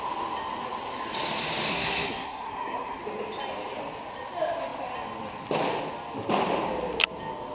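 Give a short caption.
HO-scale model train running along a layout's track under digital (DCC) control, mixed with people's voices in the room.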